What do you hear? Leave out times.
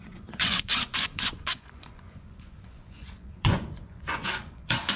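Power driver running screws into a mower engine's cover in several short bursts, each a quick run of strokes.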